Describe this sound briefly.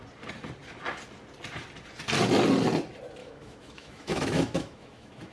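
Tear strip being pulled along the top of a corrugated cardboard shipping box, the cardboard ripping open in two bursts.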